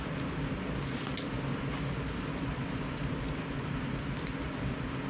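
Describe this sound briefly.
Metal camping cookware clinking now and then, a utensil tapping against a small pot, over a steady low hum.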